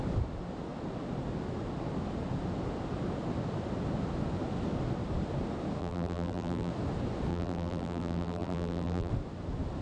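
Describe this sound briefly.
River water rushing steadily, close to the camera, with a low rumble that may be partly wind on the microphone.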